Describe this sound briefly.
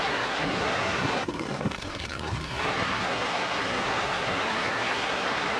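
Wind buffeting the camera microphone: a loud rushing noise that drops out and comes back in uneven gusts.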